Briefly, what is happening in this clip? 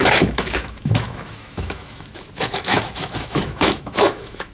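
Cardboard parcel being torn open by hand: packing tape and cardboard ripping and crinkling in irregular bursts, with dull thunks as the box and its flaps are handled, and a couple of short pauses.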